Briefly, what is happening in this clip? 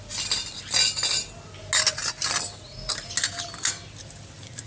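Miniature stainless steel utensils clinking: a small spoon against a tiny steel bowl and toy steel plates being picked up and knocked together.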